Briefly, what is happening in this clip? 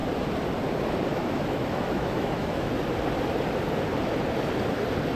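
Small mountain stream running fast and high with snowmelt: a steady rush of flowing water.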